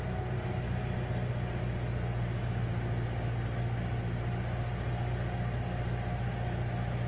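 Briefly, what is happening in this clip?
Vintage tractor's engine running steadily while driving along, heard from the driver's seat, its low even tone holding the same pitch throughout.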